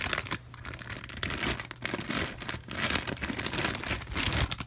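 Plastic packaging of a squishy toy crinkling and tearing as it is unwrapped, in irregular rustling bursts that stop shortly before the end.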